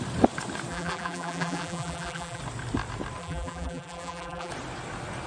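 Street traffic: motor-vehicle engines running steadily, with scattered short clicks and knocks, the sharpest about half a second in.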